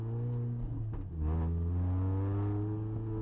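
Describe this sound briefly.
Modified Mini Cooper's engine and exhaust, heard from inside the cabin, pulling away at part throttle and accelerating through the gears: the revs climb in each gear and fall back at four upshifts. The owner says the engine, badly in need of a tune, runs choppy and cuts at this middling throttle.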